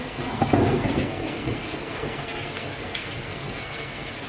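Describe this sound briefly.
Steady heavy rain.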